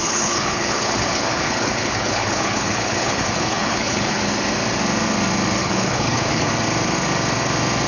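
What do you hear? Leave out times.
A machine running steadily: a continuous drone with several steady tones that holds at the same level throughout.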